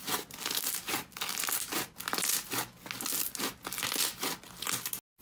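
Thick green slime squeezed and kneaded in two hands, crackling and squishing in quick repeated bursts, about two to three a second. The sound cuts off abruptly near the end.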